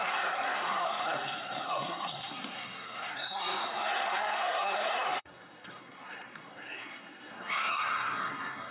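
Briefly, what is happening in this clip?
Crowd in a gymnasium cheering and shouting during a basketball game, the ball bouncing on the court, everything echoing in the large hall.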